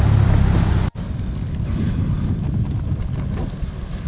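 Boat running at speed, with wind buffeting the microphone and water rushing past the hull. About a second in the sound cuts off abruptly and gives way to a quieter, steady wind and water noise.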